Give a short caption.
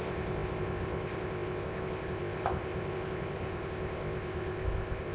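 Steady electrical hum, a buzz made of several steady tones at once.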